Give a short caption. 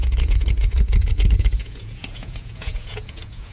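Fingers tapping and scratching on a sturdy red plastic party plate held close to the microphone, a rapid stream of small clicks over a deep handling rumble.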